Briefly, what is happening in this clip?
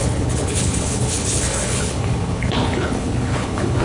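Spice containers handled on a stone countertop: a few sharp knocks as they are picked up and set down, with a soft high hiss of seasoning being shaken out early on.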